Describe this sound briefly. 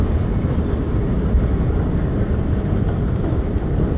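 Steady low rumble of a busy underground rail station concourse, with crowd din and a running escalator.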